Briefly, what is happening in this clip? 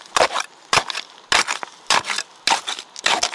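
A steel tamping bar with a flat blade driven down again and again into rocks and wet concrete packed around a wooden gate post, tamping them tight.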